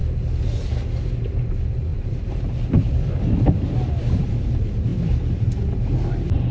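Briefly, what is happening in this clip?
A car's engine and tyre rumble heard from inside the cabin while driving over snowy and slushy streets.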